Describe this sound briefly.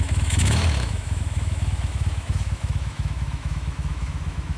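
Motorcycle engine running at idle with a loud, pulsing exhaust.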